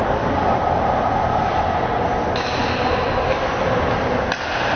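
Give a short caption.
Steady loud din of an indoor ice hockey rink during play.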